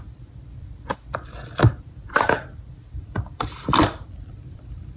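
Apple Pencil box being opened and the second-generation Apple Pencil lifted out: a scatter of short clicks and knocks from the cardboard packaging, the loudest about three and a half seconds in.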